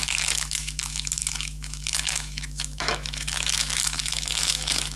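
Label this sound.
foil bag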